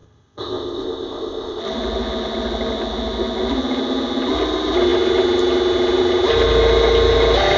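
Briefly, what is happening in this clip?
Small battery-powered DeWalt power-tool motor driving a belt and pulley, running with a steady whine. Its pitch steps up and down several times as the speed is varied through a salvaged trigger switch.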